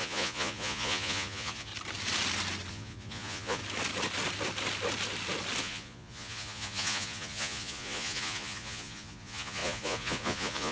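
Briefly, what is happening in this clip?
Dry, dead yucca leaves crackling and rustling as they are handled and pushed about.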